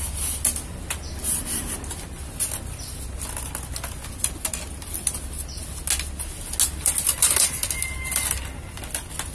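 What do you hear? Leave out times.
Thin bamboo strips clicking and clattering as they are handled and woven, in irregular sharp clicks, sometimes several in quick succession.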